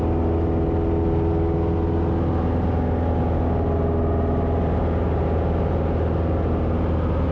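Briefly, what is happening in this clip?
Light aircraft's piston engine and propeller droning steadily, heard from inside the small two-seat cabin in cruise flight.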